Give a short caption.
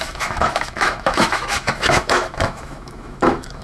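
Plastic shrink wrap being torn off a box of Panini Select soccer cards, and the box's foil card packs crinkling as they are pulled out and handled, in irregular rustles with many sharp crackles.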